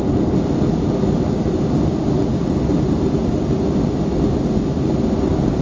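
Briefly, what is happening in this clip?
Boeing 737 cabin noise during the climb after takeoff: a steady, even rumble of the jet engines and rushing air, with no change in level.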